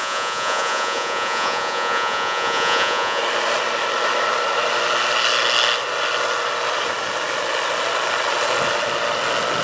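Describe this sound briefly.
Large electric scale model Hughes 500 helicopter (2.65 m rotor) in flight.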